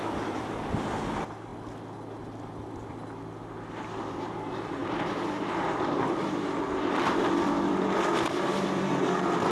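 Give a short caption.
Motorboat engines running past. The steady engine note climbs slowly in pitch.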